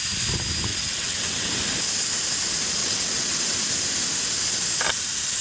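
Air hissing steadily out of a screw puncture in a motorcycle's rear tire as the screw is backed out, with a few light clicks about half a second in and a short tick near the end.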